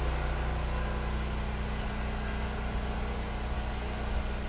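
Small utility water pump running with a steady motor hum, pumping flood water out of a basement through a garden hose.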